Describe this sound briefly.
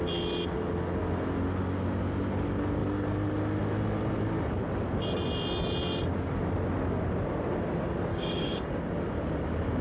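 Motorcycle riding on the road: heavy wind noise over the steady running of the engine.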